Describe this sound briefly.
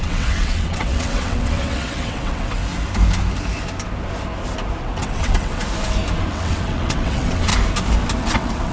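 A paper towel rubbed across a wooden tabletop, over a steady low rumble.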